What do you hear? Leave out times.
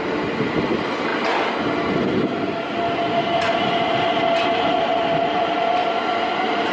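JR West 227 series electric train passing through a station without stopping: a steady running rumble with wheel knocks over the rail joints and a steady high whine through most of the pass.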